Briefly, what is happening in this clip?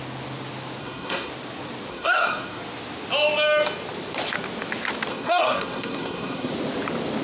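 A soldier calling out drawn-out ceremonial commands: three loud, long calls.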